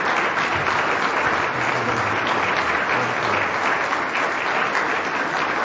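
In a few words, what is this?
applause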